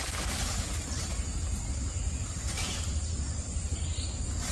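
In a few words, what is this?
insects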